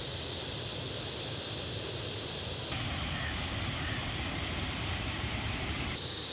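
Rushing floodwater pouring over a weir on a foam-covered river in spate, a loud steady roar. Its tone shifts about three seconds in and again near the end.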